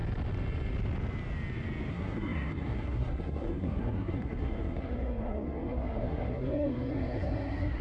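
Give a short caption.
Sport motorcycle engine at racing speed, its pitch climbing several times as it accelerates hard and dropping on the gear changes and under braking, under loud wind rush on the microphone.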